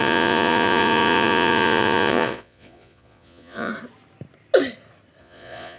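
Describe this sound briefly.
Small electric flour grinding mill running with a steady hum.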